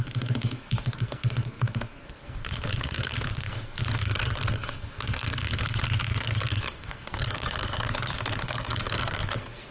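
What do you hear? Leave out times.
Typing on a Varmilo Minilo 65% mechanical keyboard: a fast, continuous run of keystroke clicks.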